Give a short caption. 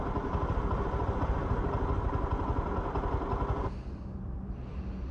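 Motorcycle engine idling steadily, with a constant whine.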